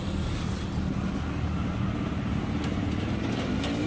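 An engine running steadily, with a slight rise in pitch near the end.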